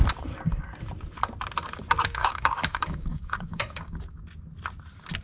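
A ratchet wrench clicking in short, irregular runs as it backs out the 10 mm bolt holding an ignition coil pack, with scattered small knocks of the tool on metal.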